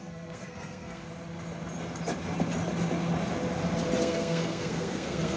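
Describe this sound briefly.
A 3E/1 electric locomotive approaches at the head of a container freight train.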